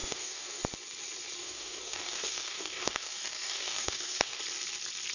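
Fresh curry leaves and dried red chillies sizzling loudly in hot oil with mustard seeds in a pressure cooker, stirred with a ladle, with a handful of sharp clicks scattered through the steady sizzle.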